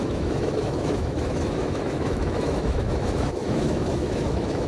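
Great American Scream Machine wooden roller coaster train running at speed along its wooden track, heard from a seat aboard: a loud, steady rumble of wheels on the rails.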